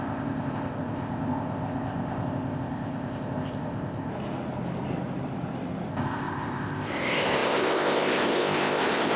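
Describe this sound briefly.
A quieter outdoor background.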